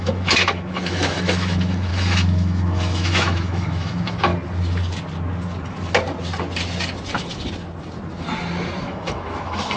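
Metal clinks and scrapes of a pry bar and gloved hands working a van's driveshaft U-joint loose from the rear axle yoke, with a few sharp knocks about half a second, four and a half and six seconds in. A steady low hum runs underneath.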